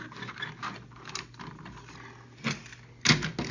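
Plastic HO scale freight cars being handled by hand on plastic roadbed track: light clicks and taps of car bodies, wheels and couplers, with a quick run of clicks near the end as a hopper is pushed up to couple with a boxcar.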